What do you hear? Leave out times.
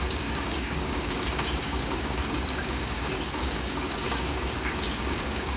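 Light rain falling on a grass lawn: a faint, steady hiss with many scattered drops ticking throughout.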